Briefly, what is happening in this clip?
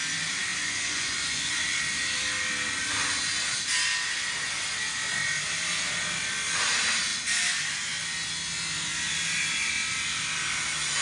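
Circular saw fitted with an abrasive blade cutting through steel street grating.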